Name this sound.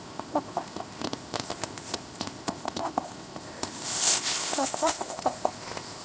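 chicken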